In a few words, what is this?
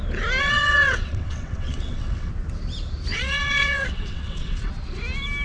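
cat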